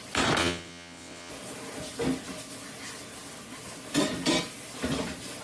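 Metal stovetop pieces being handled in a kitchen sink for rinsing, clattering and clanking against each other and the sink. There is a loud clatter about half a second in, a softer knock about two seconds in, two clanks just after four seconds, and one more soft one a second later.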